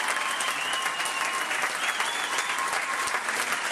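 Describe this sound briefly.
Large concert audience applauding in a dense, steady patter of clapping.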